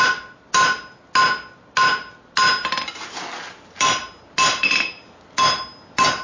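Hand hammer striking a red-hot steel bar on an anvil, drawing it out to a thin taper. About ten blows at a steady beat, each one a ringing clang, with a break of about a second and a half around three seconds in.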